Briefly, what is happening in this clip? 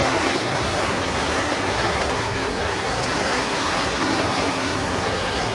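Steady wash of water noise, like waves and surf, holding level throughout with no distinct engine tone.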